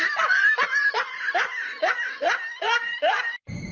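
A person laughing in a quick run of about a dozen short, rising 'ha' pulses, about four a second. It breaks off near the end, giving way to a steady high whine.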